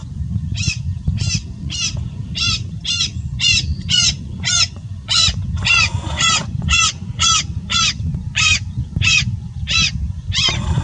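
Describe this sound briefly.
Coscoroba swans calling.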